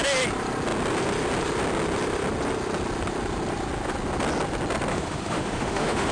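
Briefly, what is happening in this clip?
Small 48 cc four-stroke engine of a mini chopper running under way.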